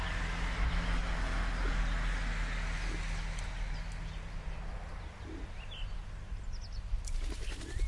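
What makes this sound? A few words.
car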